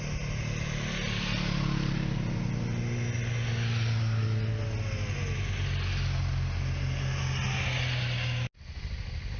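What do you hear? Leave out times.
Motorcycle engine running under way, heard from the rider's own bike.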